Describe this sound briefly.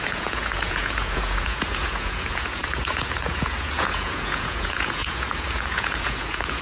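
Light rain falling: scattered sharp raindrop ticks over a steady soft hiss.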